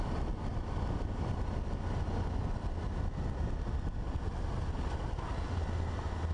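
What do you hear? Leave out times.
Dual-sport motorcycle engine running while riding a dirt road, heard through a bike-mounted camera with heavy low wind rumble on the microphone.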